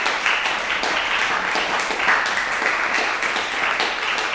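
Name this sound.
applause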